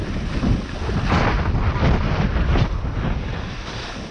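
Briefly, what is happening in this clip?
Wind buffeting a GoPro's microphone while skiing downhill at about 20 km/h, a steady low rushing rumble. Skis hiss over the snow through the turns.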